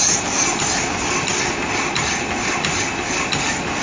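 Power hacksaw cutting metal bar stock: the blade frame runs back and forth with a steady rasp and a sharp click at each stroke, about three clicks every two seconds.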